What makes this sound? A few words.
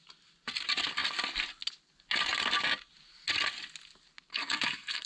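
shovel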